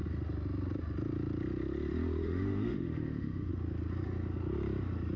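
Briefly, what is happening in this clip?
Dirt bike engine, heard close up from the handlebars of the bike being ridden, running loud with its pitch rising and falling as the throttle is opened and closed. Rattling from the bike can be heard over the bumps.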